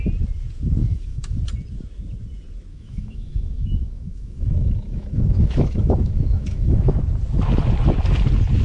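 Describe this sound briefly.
Wind buffeting the camera microphone on an open boat.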